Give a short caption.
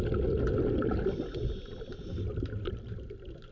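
Scuba diver breathing underwater through a regulator: a short hiss on each inhale.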